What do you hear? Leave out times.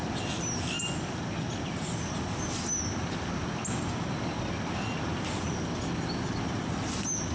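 Short, high bird chirps at irregular intervals, some in quick pairs, over a steady low background rumble.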